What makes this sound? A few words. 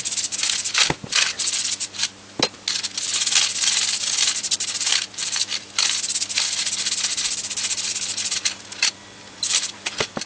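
spray can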